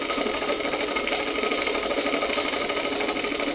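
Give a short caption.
Small electric motor belt-driving an eccentric weighted rotor on a plywood board, running steadily with a fast mechanical whir and clatter. The rotor's unbalanced spin shakes the board, which is what makes it creep across the floor.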